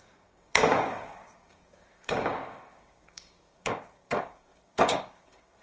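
Lumps of soft modelling clay slapped and knocked down onto a block of clay, packing it together: five dull thuds at uneven intervals, the first and last the loudest.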